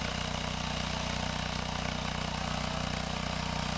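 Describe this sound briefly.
Mini bike's 196cc single-cylinder engine held at steady throttle, running at a constant pitch as the rear tyre spins in place on the dirt, throwing debris.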